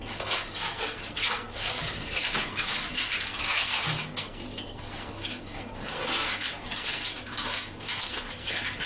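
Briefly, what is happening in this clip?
A spatula scraping and clicking against a baking tray and its baking paper in a run of irregular short strokes, prying off baked pizza that has stuck fast to the paper.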